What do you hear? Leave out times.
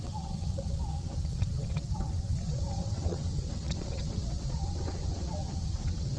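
Outdoor forest ambience: a steady high hiss and low rumble.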